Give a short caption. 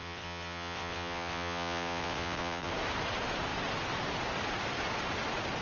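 Ocean surf: waves breaking and washing in.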